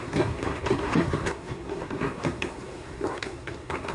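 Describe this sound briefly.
Handling noise from a Scorpion EXO 900 motorcycle helmet as its padded liner is pressed back into the shell: fabric rustling with irregular plastic clicks and knocks.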